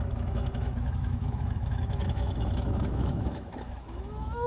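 Pontiac G8's LS V8 exhaust running at the tailpipes with a deep, steady rumble that drops away about three and a half seconds in. Near the end a short pitched sound glides up and down.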